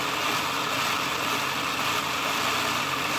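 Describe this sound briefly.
Motor-driven LEGO model of a Toyota 4A-GE four-cylinder engine running steadily, its plastic mechanism whirring, with small swells in level now and then.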